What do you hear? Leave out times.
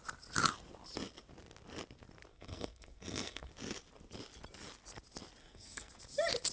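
Crunchy orange snack being bitten and chewed close to the microphone: clusters of crisp, crackly crunches with quieter chewing in between.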